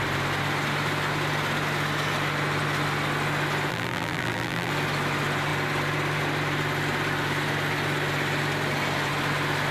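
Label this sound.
tractor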